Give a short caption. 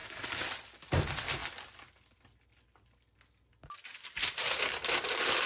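Parchment paper crinkling and tearing as it is fitted into an air fryer basket.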